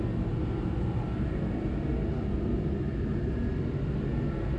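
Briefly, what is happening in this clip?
Steady, loud low rumble of running machinery that holds constant without a break.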